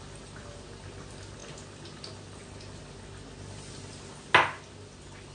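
Oil bubbling and sizzling in a wok as battered egg slices deep-fry. About four seconds in there is a single sharp, loud hit as another besan-batter-coated piece goes into the hot oil.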